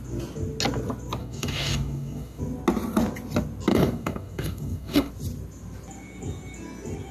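Flat screwdriver prying at the plastic clips of a car's fuse box cover: a few sharp plastic clicks and snaps, the loudest about three and a half seconds in.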